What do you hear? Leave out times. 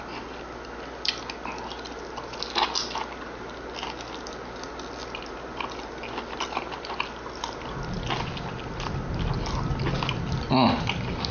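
Close-miked chewing and biting of butter-dipped lobster tail meat, with faint wet mouth clicks.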